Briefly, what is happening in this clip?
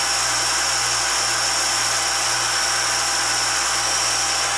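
Alexander Model 3A pantograph's spindle motor running steadily, its engraving cutter cutting into a watch dial blank.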